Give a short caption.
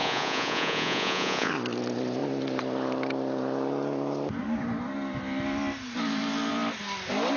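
Several rally cars running flat out on a gravel stage, one after another. Each engine revs hard, its note climbing and dropping through gear changes and lifts.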